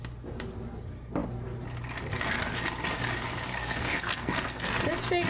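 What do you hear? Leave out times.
Frozen coffee cubes clinking and rattling against a polypropylene plastic pitcher as lye is stirred in with a silicone spatula.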